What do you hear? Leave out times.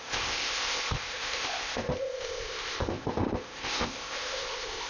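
Fireworks display: repeated sharp bangs over a dense, steady crackling hiss from the bursting stars. Several high whistles slide downward in pitch.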